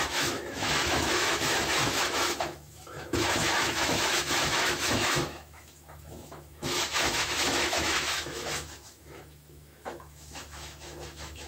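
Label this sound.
washcloth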